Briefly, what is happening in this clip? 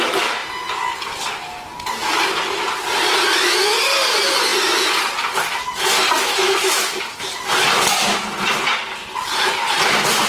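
Tamiya TL-01 radio-controlled truck's 540 brushed electric motor and gearbox whining in repeated bursts as the throttle is opened and released, its big tyres running on a tile floor.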